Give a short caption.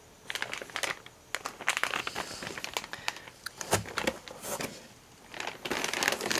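Clear plastic parts bags crinkling and rustling as they are handled and rummaged through in a cardboard box, with many small crackles and clicks.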